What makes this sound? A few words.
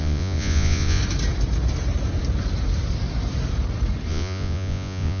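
freight train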